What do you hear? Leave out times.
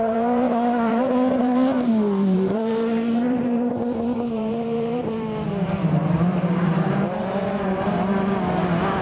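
Autocross race car engines revving hard on a dirt track.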